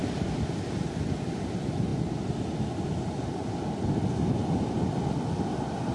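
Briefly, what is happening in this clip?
Steady rush of sea water and wind around a fishing boat under way, with a faint steady hum underneath.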